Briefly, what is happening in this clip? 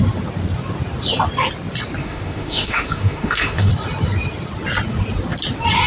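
Close-up eating sounds by hand: chewing and mouth clicks from rice and potato curry, and fingers mixing rice on a steel plate. A steady run of irregular short, sharp clicks.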